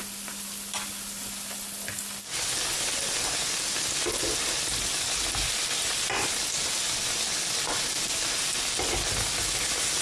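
Krebli dough pastries frying in hot oil in a pan: a faint, even sizzle that starts suddenly about two and a half seconds in, after a faint low hum. Light clicks of tongs turning the pastries come through it, one sharper about two-thirds of the way through.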